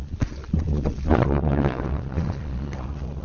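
Wind buffeting an action camera's microphone: an uneven low rumble, with a few scattered knocks.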